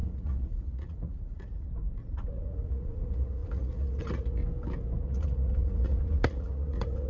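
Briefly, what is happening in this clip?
Car cabin noise while driving.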